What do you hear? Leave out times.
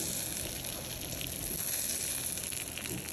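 Low, steady sizzling with faint crackles as hot butter and pan juices are poured from a frying pan over a seared steak.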